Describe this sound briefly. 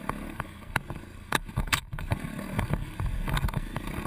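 Dirt bike engine rising and falling in revs as it rides a rough trail, heard through a helmet-mounted camera, with frequent knocks and buffeting on the microphone.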